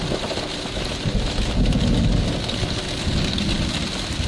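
Thunderstorm at night: steady rain falling, with a low rumble of thunder swelling about a second in and dying away over the next two seconds.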